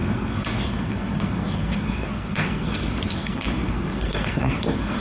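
Small, sharp clicks as a screwdriver pries at the plastic spring holders of a Speedplay cleat and the parts are handled, about five separate clicks spread across the few seconds.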